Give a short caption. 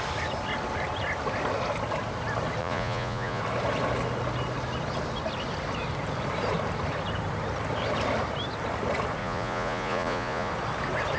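European bee-eaters calling: many short rolling calls, repeated throughout over a steady background hiss.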